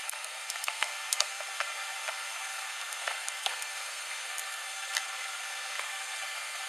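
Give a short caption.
A wooden screened enclosure being handled and turned upright, its frame giving scattered light knocks and clicks over a steady hiss.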